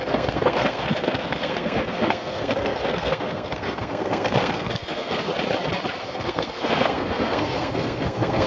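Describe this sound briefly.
Loud, steady wind noise buffeting a bike-mounted camera microphone at road-cycling speed, with constant crackle.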